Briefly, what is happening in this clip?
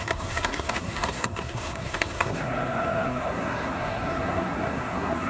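FreeJet direct-to-garment printer running in fast motion.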